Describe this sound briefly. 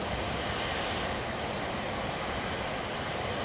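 Curtain-style (sudare) water release over the crest of Naruko Dam, the water falling down the dam face and splashing into the basin below: a steady, even rushing of heavy falling water.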